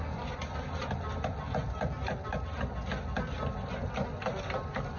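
Long metal ladle knocking and scraping against a karahi wok as meat and tomatoes are stirred, in irregular clanks about two to three a second, over a steady low rumble.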